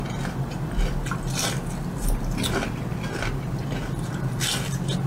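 Close-up biting and chewing of crisp battered fried food: irregular crunches about once a second, with wet chewing in between.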